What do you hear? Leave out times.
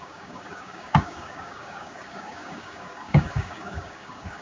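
A few short knocks against faint background hiss.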